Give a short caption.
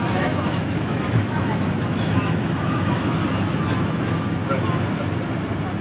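Steady low rumble and hum of a bus engine idling while the bus stands at a stop, heard from inside the cabin, with indistinct voices in the background.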